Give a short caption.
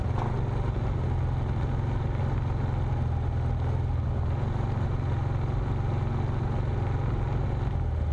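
Steady low drone of an off-road vehicle's engine and driving noise on a dirt trail.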